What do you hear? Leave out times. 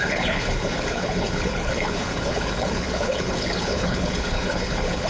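Mountain stream rushing over and between boulders.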